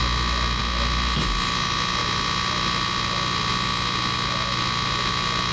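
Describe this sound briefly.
Steady electrical buzz and hum from a vintage Admiral television's speaker while the station shows a still slate and sends no programme sound.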